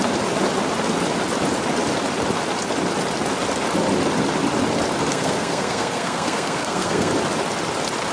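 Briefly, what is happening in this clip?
Steady heavy rain falling on the ground and nearby surfaces.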